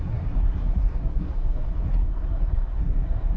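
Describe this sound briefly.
A van driving on a wet highway, heard from inside the cabin: a steady low engine and road rumble with tyre noise from the wet pavement.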